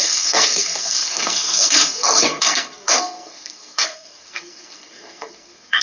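A slotted steel spatula scrapes and clanks against a metal kadai as chopped tomatoes and onions are stirred, sizzling in oil. The sizzle and scraping die away about two and a half seconds in, leaving a few light taps and a sharp clink near the end.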